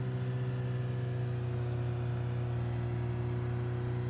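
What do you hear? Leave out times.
VW Golf Mk3 1.9 TDI four-cylinder turbodiesel held at steady high revs in a burnout, the drive wheels spinning.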